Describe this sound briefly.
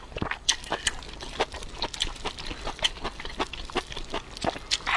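Close-miked eating of spicy honeycomb beef tripe: wet, sticky biting and chewing smacks and mouth clicks in quick, irregular succession.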